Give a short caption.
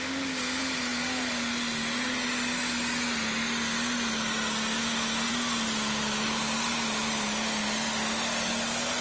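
Single-turbo diesel engine of a John Deere 4430 Pro Stock pulling tractor held at high revs under full load as it pulls the sled, a loud steady pitch that wavers only slightly.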